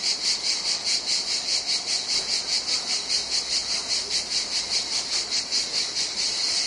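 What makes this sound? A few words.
cicada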